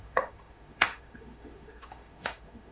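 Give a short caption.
Hands fitting plastic parts on a Stihl MS250 chainsaw during assembly: about five sharp clicks and snaps.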